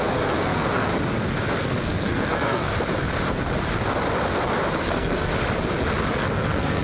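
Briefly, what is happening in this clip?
Freefall wind rushing over a skydiver's camera microphone: a steady, unbroken rush of air noise with no change through the fall.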